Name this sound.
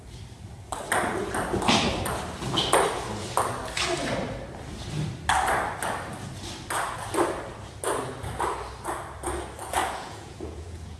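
table tennis ball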